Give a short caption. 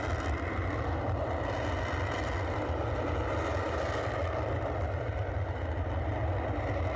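Jet engines of two Dassault Mirage 2000 fighters running loud and steady on the runway, a deep rumble with a faint whine over it.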